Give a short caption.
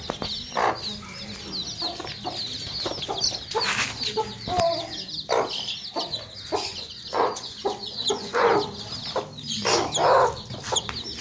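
A mother hen gives repeated short clucks, the loud, agitated clucking of a hen guarding her chicks. Behind it her brood of chicks peep high and fast all the way through.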